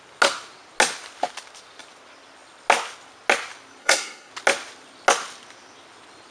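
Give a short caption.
Heavy Bowie knife with an 11-inch, 6 mm thick 440C steel blade chopping into a log.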